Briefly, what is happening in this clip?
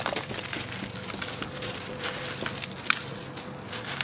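Hands crumbling soaked sand-cement chunks in a bucket of water.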